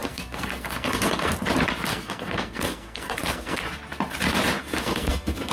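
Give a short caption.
Heavy brown paper mailer bag being pulled and torn open by hand, giving irregular crackling and crinkling of thick paper.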